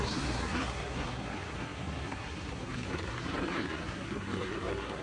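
Motorcycle engine running steadily while riding along, mixed with a rushing wind and road noise on the microphone.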